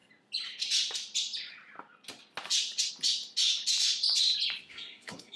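Pet budgerigars chattering and chirping in a rapid run of high calls that starts about half a second in, is loudest in the middle and tails off near the end.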